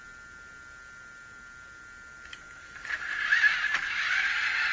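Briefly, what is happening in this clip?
A faint steady electrical hum.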